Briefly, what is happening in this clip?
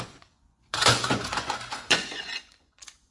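Drill press boring through an aluminum bracket.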